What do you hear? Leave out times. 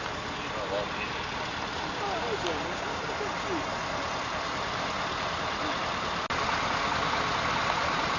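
Vehicle engines idling steadily under faint background voices.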